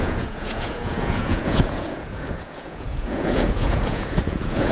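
Handling noise from an action camera being gripped and moved, a hand rubbing over it: irregular rustling swells with a few sharp knocks.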